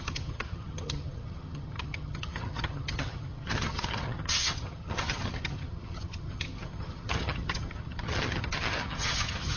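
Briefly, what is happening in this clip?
Sheet of paint protection film being handled and unrolled.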